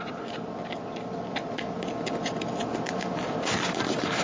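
Foam model-plane tail halves being handled and pushed together over a wire joiner rod: scattered small clicks and scrapes, with a denser scratchy rubbing near the end.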